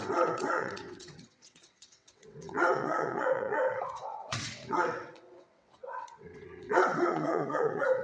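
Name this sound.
dog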